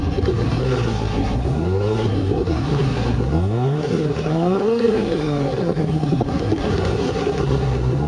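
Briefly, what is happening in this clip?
Supercharged LS3 6.2-litre V8 idling through a custom stainless steel dual exhaust and being revved repeatedly in place. Four revs climb high and fall back to idle, with a few smaller blips between them.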